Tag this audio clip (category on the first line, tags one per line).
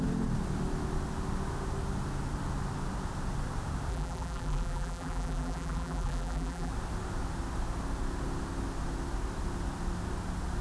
Soundscapes > Nature
phenological-recording
raspberry-pi
soundscape
natural-soundscape
alice-holt-forest
meadow
nature
field-recording